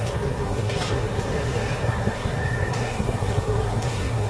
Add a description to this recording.
another recording inside of the steel factory - here: the pour off of the melted steel, soundmap nrw/ sound in public spaces - in & outdoor nearfield recordings